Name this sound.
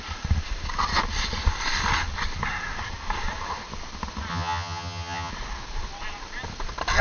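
snowboard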